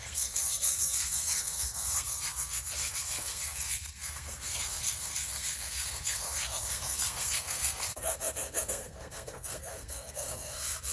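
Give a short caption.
Stiff plastic scrub brush scrubbing a wet leather handbag in soapy water: rapid scratchy brushing strokes with short pauses.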